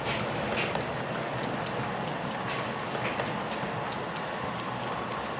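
Model train wagons loaded with logs rolling past on the track, with a steady rolling rumble and irregular clicks of the wheels over rail joints.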